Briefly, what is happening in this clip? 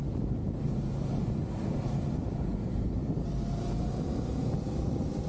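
Kawasaki Z650 parallel-twin motorcycle engine running while riding, its pitch slowly rising and falling with speed, under steady wind noise on the microphone.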